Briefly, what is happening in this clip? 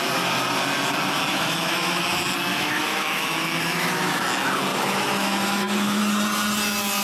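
Yamaha cadet-class two-stroke kart engines racing past, their pitch rising and falling as the karts accelerate out of corners and ease off into them.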